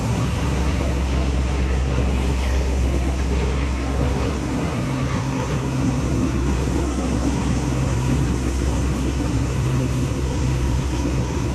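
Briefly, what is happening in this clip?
Alsthom diesel-electric locomotive's engine running steadily with the train at a standstill, a deep continuous drone.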